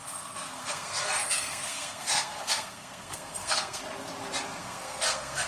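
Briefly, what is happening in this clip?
Traffic noise beside container trucks, heard from a car.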